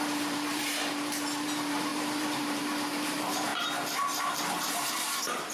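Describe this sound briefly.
Hand hammer blows on a red-hot axe head against a steel anvil, scattered strikes with a ringing metallic edge, over the steady hum of the forge's electric blower motor.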